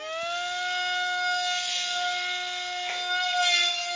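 Electric motor of an RC model Dassault Rafale jet spooling up with a rising whine, then holding a steady high-pitched whine at launch power, with a rush of air above it.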